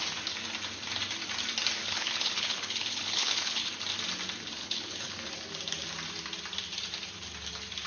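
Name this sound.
cocktail shaker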